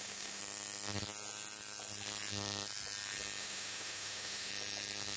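Electric tattoo machine buzzing steadily as its needle works ink into the skin of a wrist.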